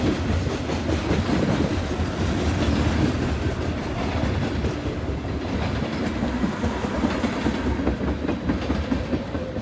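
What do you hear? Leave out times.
Freight cars of a CN train rolling past steadily, with a continuous clickety-clack of steel wheels over the rail joints and a junction switch. The cars passing are covered hoppers and tank cars.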